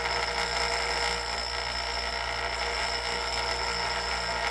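A steel Sportster/Buell cam lobe ground against a bench grinder's stone wheel: a loud, steady, high-pitched grinding over the grinder's motor. The back of the lobe is being chamfered so that it clears the lifter boss.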